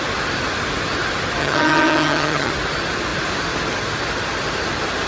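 Mumbai suburban local (EMU) train's horn sounding once, a short single-note blast of under a second about one and a half seconds in, over a steady hiss of heavy rain and train noise.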